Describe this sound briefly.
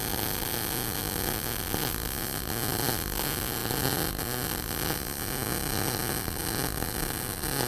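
MIG welding arc running steadily as a bead is laid on eighth-inch steel panel seams.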